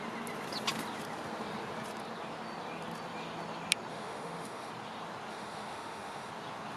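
Blue jay pecking at seeds and banana on a wooden beam: a couple of sharp beak taps on the wood, the loudest about three and a half seconds in, over a steady outdoor background hiss with faint distant bird calls.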